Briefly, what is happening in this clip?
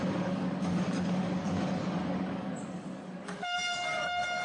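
Hall noise with a steady low hum.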